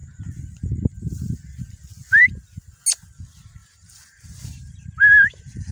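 Two short rising whistles, a little over two seconds in and again near five seconds in, the loudest sounds here, over low rustling of feet moving through crop and a single sharp click just after three seconds.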